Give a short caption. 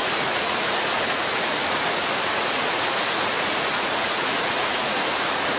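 Steady rush of a mountain stream and waterfalls in a gorge, an even, unbroken noise.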